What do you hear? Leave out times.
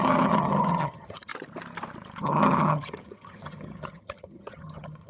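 African buffalo bellowing.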